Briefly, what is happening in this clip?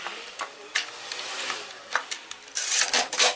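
Irregular clattering and knocking as a snowmobile battery and its hold-down parts are handled and set into the battery tray, with short bursts from a cordless drill fastening them.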